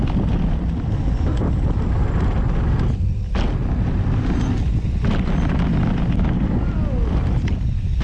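Wind rumbling and buffeting on a mountain bike's handlebar-mounted camera microphone while riding, with scattered sharp knocks and rattles of the bike over the trail and bridge.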